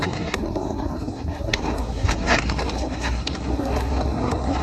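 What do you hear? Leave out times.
A small handheld torch that isn't working right, held to the cylinder of a greenhouse vent opener: a faint low steady rumble with a few scattered light clicks.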